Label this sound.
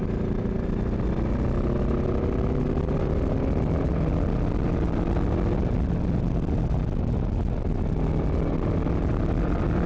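motorcycle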